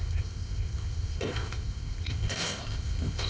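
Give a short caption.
Metal kebab skewers clinking and scraping against the grill grate as they are turned.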